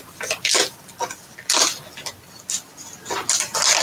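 A handful of faint, short clicks and rustles, spread apart with quiet between them.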